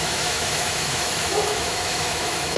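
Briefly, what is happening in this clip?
Steady hiss of a gas wok burner and vegetables sizzling in the wok.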